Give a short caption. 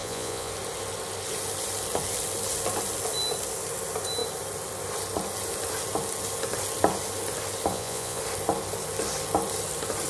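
Chopped onion and whole garlic cloves frying in oil in a kadhai, sizzling steadily as the onion is browned.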